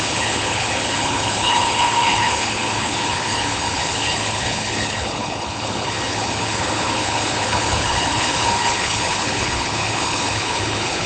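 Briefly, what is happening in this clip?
Band sawmill cutting lengthwise through a large mahogany log.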